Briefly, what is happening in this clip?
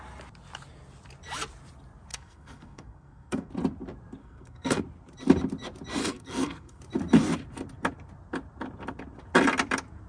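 Cordless drill running in repeated short bursts, working the bolts that hold a rear wing to a car's trunk lid.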